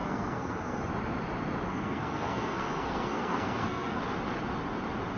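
Hand-held MAPP gas torch flame hissing steadily while it heats a car body's factory lead seam to melt the lead out.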